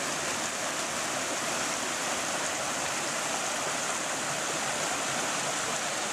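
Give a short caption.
Steady rush of water from a jungle waterfall and its stream.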